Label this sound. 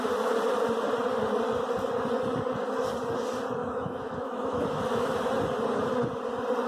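honeybees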